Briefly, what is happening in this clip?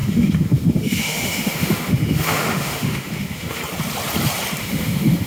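Sea waves washing against the shore, mixed with wind buffeting the microphone.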